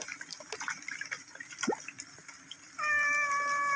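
Light splashing and drips as a hand pats the surface of pond water, then about three seconds in a single drawn-out animal cry like a cat's meow, lasting about a second and falling slightly in pitch. The cry is the loudest sound.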